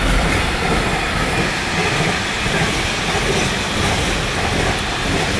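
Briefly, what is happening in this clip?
Long intermodal freight train of semi-trailers on pocket wagons rolling past at speed: a steady rumble of wheels on rail with clickety-clack from the wagons.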